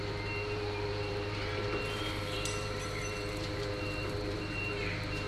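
Motor-driven rotisserie spit turning over a charcoal bed: a steady mechanical hum, with short high squeaks recurring about once or twice a second.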